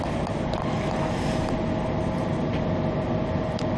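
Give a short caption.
Steady machinery hum with a faint held whine, like a building's ventilation.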